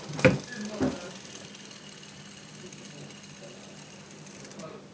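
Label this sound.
fidget spinner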